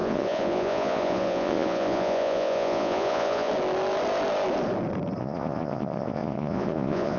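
Small-block Chevy V8 of a drag-racing bracket car heard from inside the cabin, held at high revs for about five seconds, then the throttle comes off and it drops back to a lower running.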